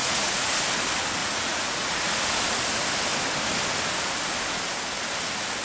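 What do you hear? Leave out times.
Heavy sea surf breaking and churning against rocks: a steady rush of foaming water with gentle swells in loudness.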